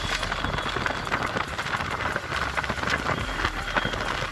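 Riding noise from a motorcycle on the move: a steady rush of wind on the bike-mounted microphone with many crackles, over a low steady drone from the bike's engine.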